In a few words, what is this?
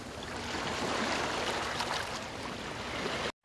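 waves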